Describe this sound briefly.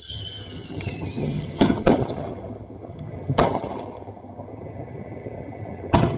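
Consumer fireworks: two whistles that fall steadily in pitch, each ending in a sharp bang.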